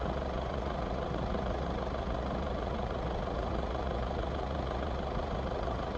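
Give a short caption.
Toyota Fortuner's engine running at a steady idle.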